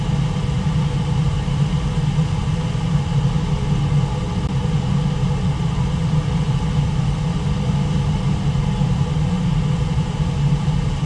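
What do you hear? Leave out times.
Steady low roar of Brooks Falls, the waterfall and its rapids on the Brooks River, water pouring over the ledge and rushing through the river.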